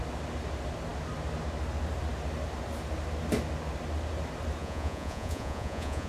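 Steady low hum and rushing noise of running kitchen machinery, like a fan, with a single sharp knock about three and a half seconds in and a few light clicks near the end.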